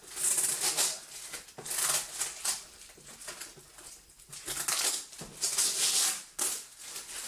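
Brown packing paper crinkling and cardboard scraping as a boxed item is pulled out of a shipping carton, in three bursts of rustling.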